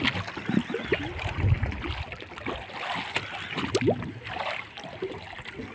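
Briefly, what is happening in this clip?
Sea water lapping and splashing against the hull of a small wooden outrigger boat, with scattered small knocks.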